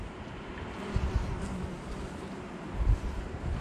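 Wind buffeting the microphone in low rumbling gusts, strongest about a second in and again near the end, over a faint steady hum.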